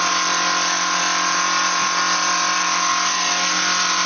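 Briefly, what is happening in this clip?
Bearcat 85 hp outboard motor running steadily at speed, over the rush of water and wind from the hull and wake.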